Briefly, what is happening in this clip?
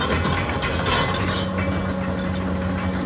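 Hyundai R360LC-7A crawler excavator working.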